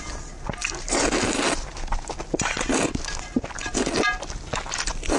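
A person slurping noodles at close range, four long slurps about a second apart, with short clicks and chewing sounds between them.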